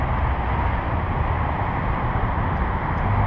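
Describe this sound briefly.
Wind rumbling on a bicycle-mounted camera's microphone while riding, mixed with tyre and passing road-traffic noise.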